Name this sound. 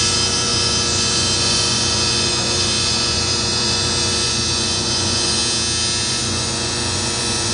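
motor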